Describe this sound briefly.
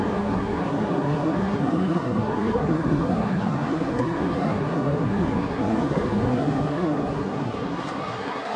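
Steady road and engine noise of a car heard from inside the cabin while driving on a highway.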